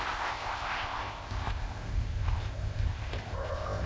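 Skis sliding and scraping over wet, slushy spring-like snow, with wind buffeting the helmet camera's microphone as a low rumble. A brief voice sound comes in near the end.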